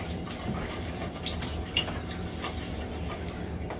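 Spoons stirring wet slime mixture in mixing bowls: scattered faint clicks and small wet squishes over a steady low hum.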